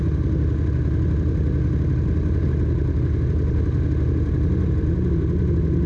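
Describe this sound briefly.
Sport motorcycle engine idling steadily in neutral, warmed up to running temperature.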